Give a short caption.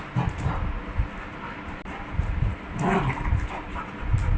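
A large dog and a puppy play-fighting: scuffling and mouthing.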